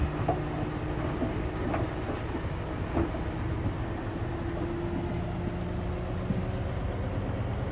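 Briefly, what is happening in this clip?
Diesel engine of heavy earthmoving machinery running.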